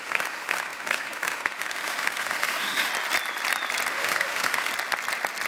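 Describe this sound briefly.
Large audience applauding steadily and loudly for a sustained stretch.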